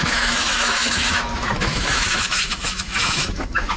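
Hand spray bottle spraying tack solution under lifted paint protection film: hissing sprays, one long one of about a second, then three or four shorter ones.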